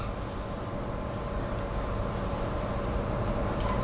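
Steady low rumble with a faint, even hum underneath: continuous room background noise, with no distinct events.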